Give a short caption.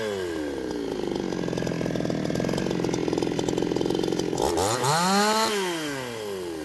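52cc two-stroke chainsaw running flat out through a log, its pitch dipping briefly a few times under load.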